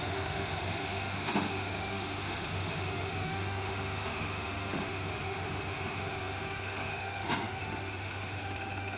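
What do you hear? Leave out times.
New Holland 5500 tractor's diesel engine running steadily under load as it pulls two trailers heavily loaded with sugar cane. There are a few brief sharp clacks along the way.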